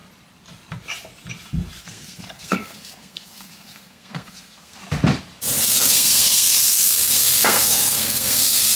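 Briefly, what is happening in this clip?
Kitchen clatter of short knocks and clinks as cups and a thermos coffee pot are handled.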